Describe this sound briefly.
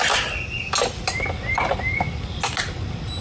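Cordless drill-driver driving screws into a metal mast bracket on a wooden fence post. It runs in short bursts.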